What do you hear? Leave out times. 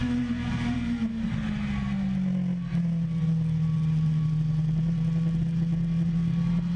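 Suzuki sport motorcycle engine heard onboard at speed on a racetrack, running hard at high revs. The pitch rises and falls through the corners early on, holds fairly steady for a long stretch.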